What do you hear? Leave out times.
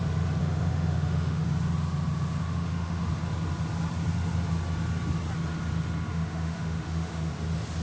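Speedboat engines running steadily at speed, a deep, even drone, with water rushing and spraying along the hull.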